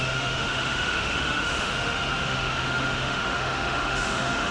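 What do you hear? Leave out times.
Metro train standing at the platform with a steady low hum.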